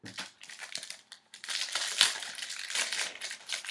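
Plastic wrapper of a hockey card pack crinkling irregularly as it is handled and opened, the crackling growing busier after about a second and a half.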